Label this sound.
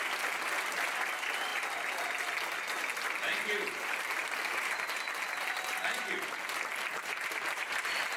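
applause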